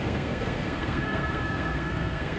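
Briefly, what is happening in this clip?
Helicopter in flight heard from inside the cabin.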